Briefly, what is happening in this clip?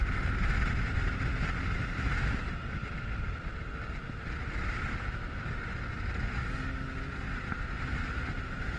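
Can-Am Maverick X3 side-by-side on the move, its turbocharged three-cylinder engine running steadily under a rumble of wind buffeting the microphone.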